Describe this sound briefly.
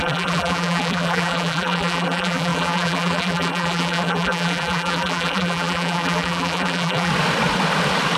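Big Lost Creek's water rushing steadily over rocks, an even wash of noise with no break.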